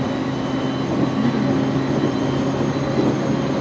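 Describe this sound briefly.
JR East 701 series electric multiple unit running between stations, heard from inside the driving car: a steady rumble of wheels on rail with a continuous low hum. There are no sudden knocks or squeals.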